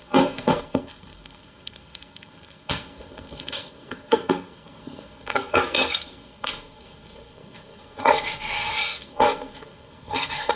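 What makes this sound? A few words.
kitchen knife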